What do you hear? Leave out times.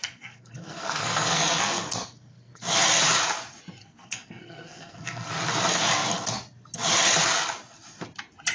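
Electric motor of a flood-damaged Lionel 1065 toy-train locomotive.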